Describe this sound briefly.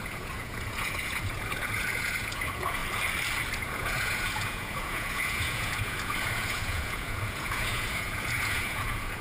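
Kayak paddle strokes in calm water: the blades dipping and water splashing and trickling off them over a steady watery hiss, with a few sharper ticks now and then.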